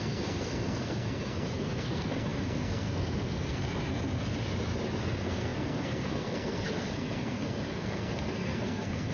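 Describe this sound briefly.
Double-stack intermodal freight train's container cars rolling past close by, a loud, steady rumble of wheels on rail.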